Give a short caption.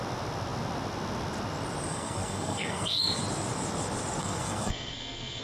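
Chickadees at a nest box.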